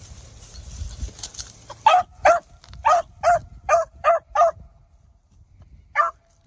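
Young beagle hound barking on a rabbit's trail: seven short, clipped barks in quick succession at about two a second, then one more after a pause of about a second and a half.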